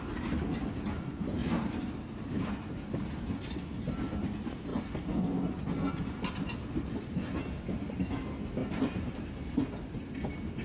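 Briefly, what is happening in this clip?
Pakistan Railways passenger coaches rolling past on the adjacent track during a shunting move: a steady rumble with the wheels clicking over rail joints, and a couple of brief high squeals.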